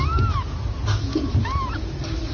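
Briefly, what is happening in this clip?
Newborn kittens, only hours old, mewing faintly.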